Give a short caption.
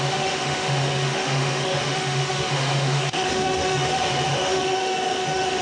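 Small metal lathe running steadily, a motor-and-gear hum with several steady tones, as it machines a metal bar held in its chuck.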